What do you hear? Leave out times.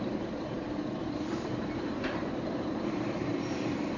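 Steady engine drone.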